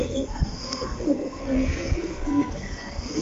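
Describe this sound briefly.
A flock of domestic pigeons cooing, many low coos overlapping one another without a break.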